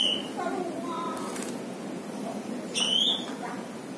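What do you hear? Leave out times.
Female black-naped monarch (kehicap ranting) giving three loud, short, sharp calls.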